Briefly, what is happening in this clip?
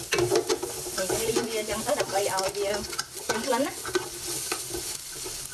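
Food sizzling and crackling in a little hot oil at the bottom of a tall aluminium stockpot, stirred with a spatula that scrapes against the metal.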